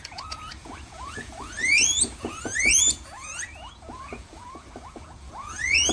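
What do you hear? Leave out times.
Guinea pigs wheeking: about five loud, shrill whistles that rise steeply in pitch, with shorter squeaks in between.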